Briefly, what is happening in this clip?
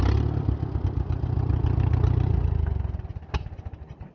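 The four-cylinder engine of an Allis-Chalmers WD forklift tractor running steadily.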